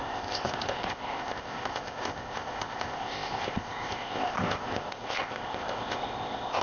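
Vinyl wrap film being pressed and worked by hand on a car door: scattered sharp ticks and light crackles, a few seconds apart, over a steady hum.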